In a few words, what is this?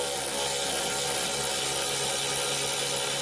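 power tool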